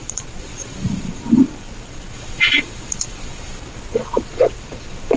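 A few short, sharp computer mouse clicks, spread through a quiet stretch, as menu items are clicked in Word.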